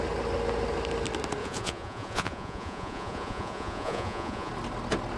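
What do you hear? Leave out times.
Diesel pickup truck engine running after a sudden start.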